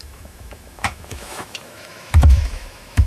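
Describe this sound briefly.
Computer keyboard keystrokes: a few faint clicks.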